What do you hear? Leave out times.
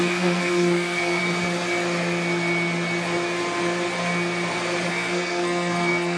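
Electric handheld sander with a dust-extraction hose attached, running steadily with an even motor hum and rushing air.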